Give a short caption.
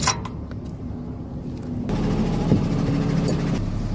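A heavy truck's diesel engine running.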